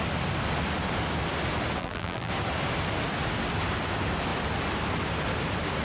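Steady rushing of a shallow, rocky creek, water running over and between stones.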